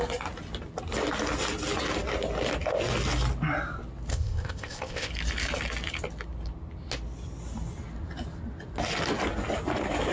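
Crinkling and rustling of plastic and soil in several bursts, with a few light clicks: a flexible plastic cup handled and tipped to free a seedling's root ball, and near the end a plastic bag of potting soil rummaged into.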